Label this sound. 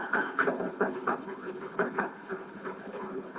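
knocking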